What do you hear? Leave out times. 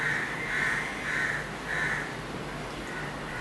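Hand-eating at a table: a metal spoon clinks and scrapes against serving bowls and a plate, and rice is mixed by hand on the plate.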